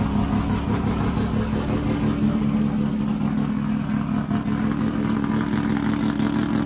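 Turbocharged Mazda RX-7 rotary engine idling loud and choppy, a steady rapid ratatata.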